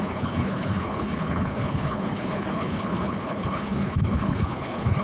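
Steady machine-like background hum with faint steady tones, and a few short low thumps about four and a half seconds in.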